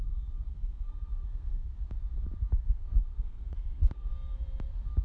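Front-loader garbage truck's backup alarm beeping, short steady-pitched beeps about a second apart, over the low rumble of its diesel engine, with a few sharp clicks.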